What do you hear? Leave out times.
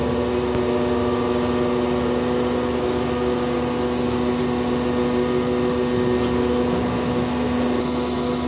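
Ship's machinery droning steadily.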